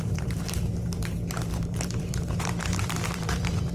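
Plastic snack bag of cheese puffs crinkling and crackling as it is handled, in many short, irregular crackles.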